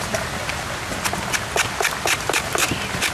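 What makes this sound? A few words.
knife slicing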